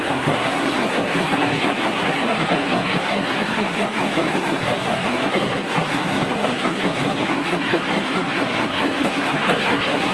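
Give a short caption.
30×9 jaw-type stone crusher running, its flywheels turning, making a loud continuous rattling clatter over a steady hum.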